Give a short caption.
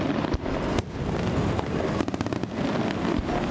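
Aerial fireworks display: shells bursting in a dense, near-continuous barrage of bangs, many close together, with no pause.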